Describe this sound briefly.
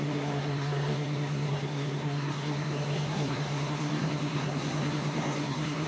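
Cummins six-cylinder turbo diesel engine of a 1997 Komatsu PC400LC-6 excavator idling steadily.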